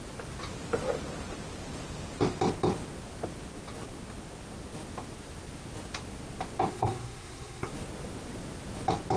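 A spatula tapping against the rim of a plastic mixing bowl in three quick clusters of two to four knocks, knocking off the last soap batter into the mould.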